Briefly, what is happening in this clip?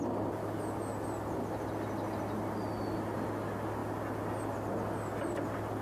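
Steady distant rumble of airport and jet noise with a constant low hum.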